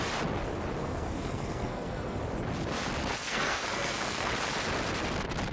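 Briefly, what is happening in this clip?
Freefall airflow rushing past and buffeting the camera microphone in a tandem skydive, a loud steady rush.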